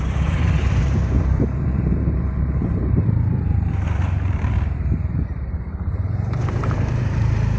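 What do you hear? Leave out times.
Steady engine drone with rumbling road and wind noise from a vehicle moving along a road, as other traffic passes close by.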